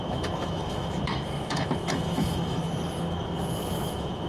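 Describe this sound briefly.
A few light clicks and taps.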